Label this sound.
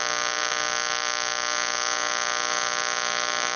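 TIG welder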